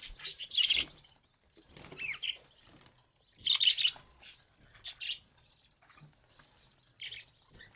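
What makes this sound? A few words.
budgerigar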